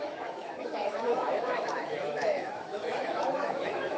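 Chatter of several people talking over one another, a steady babble of voices, with a few light ticks among it.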